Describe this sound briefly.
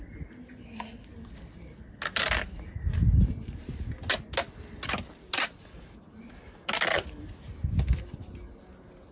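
Steel bricklaying trowel scraping and slicing wet mortar and tapping against clay bricks.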